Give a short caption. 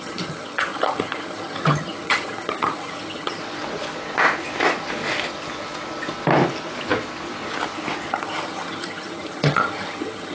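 Plastic powder-food tubs, lids and a small measuring spoon being handled on a wooden table.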